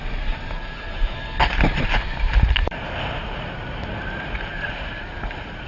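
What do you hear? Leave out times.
Steady wash of the sea alongside a fishing boat's hull.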